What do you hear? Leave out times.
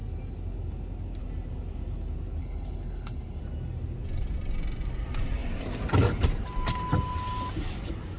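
Low steady rumble of a stationary car's engine idling, heard from inside the vehicle.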